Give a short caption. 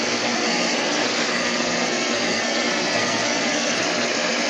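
Steady room noise: an even hiss with a faint low hum.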